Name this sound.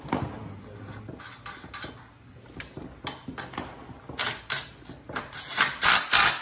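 impact driver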